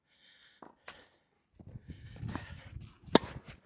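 Tennis ball struck by a racket freshly strung with Kirschbaum Flash 1.25 mm string: one sharp, loud pop about three-quarters of the way in. Before it come fainter ticks and the scuffing of footsteps on the clay court.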